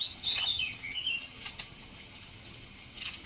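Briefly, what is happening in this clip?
Steady high chirring of insects.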